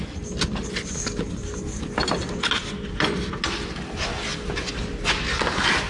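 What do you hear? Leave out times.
Hand ratchet clicking in quick runs while the bolts of an Oliver 1550 tractor's steering box top cover are loosened, among scattered metal clinks and scrapes of tools and parts.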